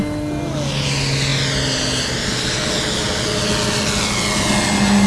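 Electric motor and propeller of an E-Flite Carbon-Z Cessna 150 RC model plane flying past, a steady whine with propeller rush whose pitch drops slightly about a second in. A short thump comes right at the start.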